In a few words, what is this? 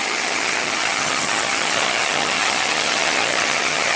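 ocean waves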